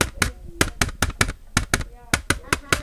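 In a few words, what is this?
clicking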